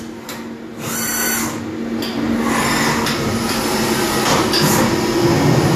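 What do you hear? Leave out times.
AXA VARIO 2 traveling column CNC machining center running through automatic tool changes.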